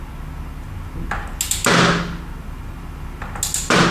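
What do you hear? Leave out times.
Click-type torque wrench ratcheting on the CBX 1000 clutch basket spanner nut.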